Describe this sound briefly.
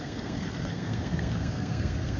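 Outdoor background noise: a steady low rumble with no distinct events, slowly growing a little louder.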